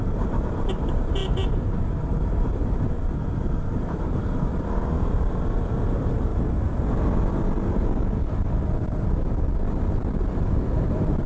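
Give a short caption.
KTM 200 Duke's single-cylinder engine running at riding speed under steady wind rush on the microphone.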